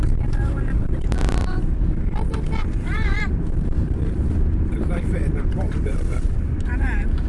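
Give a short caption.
Loud, steady low rumble of road and engine noise heard from inside a moving car, with faint voices now and then under it.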